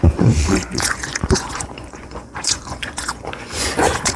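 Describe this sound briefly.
People eating at a table: soft chewing and crunching with scattered light clicks of spoons and chopsticks against bowls.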